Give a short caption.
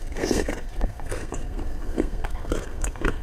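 Close-miked mouth sounds of someone eating pan-fried pork buns (shengjian bao): steady chewing with many short wet clicks and crunches.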